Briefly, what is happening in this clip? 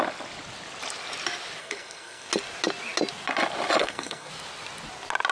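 Steel slotted spoon scraping and clinking against the wok and a plate as fried fish fingers are lifted out of the oil and tipped off.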